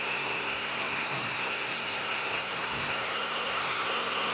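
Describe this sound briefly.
Portable gas-cartridge burner running with a steady hiss under a tin can of scrap lead being melted.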